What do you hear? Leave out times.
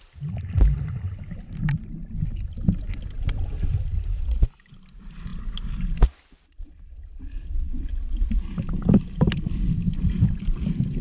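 Muffled underwater sound heard through a waterproof camera housing: a low rumble of moving water with scattered sharp clicks and knocks.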